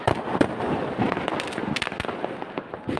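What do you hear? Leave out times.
Aerial fireworks bursting in the sky: a near-continuous barrage of bangs and crackling.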